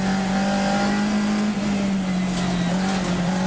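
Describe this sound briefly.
VW Golf Mk1 GTI's four-cylinder engine running hard at high revs under full throttle, heard from inside the cabin. The pitch holds high and steady, dipping briefly and climbing back a few times.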